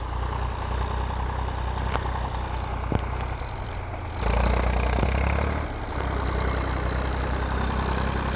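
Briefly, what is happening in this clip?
Zetor 5011 tractor's three-cylinder diesel engine running steadily close by, mostly at idle.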